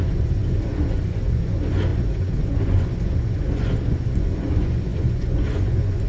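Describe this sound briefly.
Dishwasher running through its wash cycle: a steady low hum from the pump.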